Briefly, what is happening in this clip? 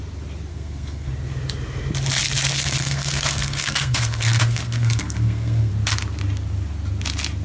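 Scratchy fabric rustling in irregular bursts as a cat claws, kicks and rolls against a catnip-filled cloth roll on a microfiber couch.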